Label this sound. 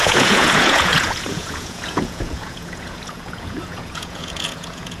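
water splash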